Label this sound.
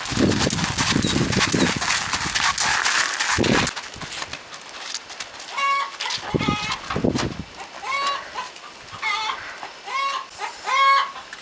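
chicken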